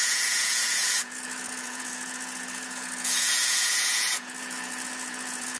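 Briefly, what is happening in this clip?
Scattered light clicks and knocks of wood being handled.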